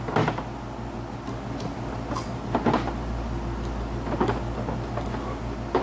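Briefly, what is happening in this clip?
Small metal rocker-arm parts clinking and tapping as they are handled and set down on a workbench.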